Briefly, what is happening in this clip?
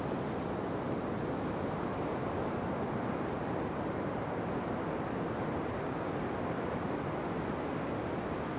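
Ocean surf washing steadily onto a sandy beach, an even, continuous noise without separate wave crashes standing out.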